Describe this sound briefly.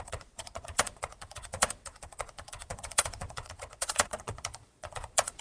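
Typing on a computer keyboard: a rapid, uneven run of key clicks with a few short pauses.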